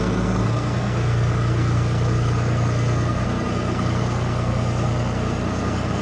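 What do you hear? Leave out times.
1975 Ford 550 backhoe's diesel engine running steadily as its front loader hydraulics are worked.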